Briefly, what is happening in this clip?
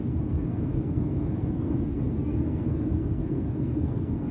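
Steady cabin noise inside a Boeing 737-800 on descent, heard from a window seat by the wing. Its CFM56 engines and the airflow over the fuselage make an even, deep rumble that does not change.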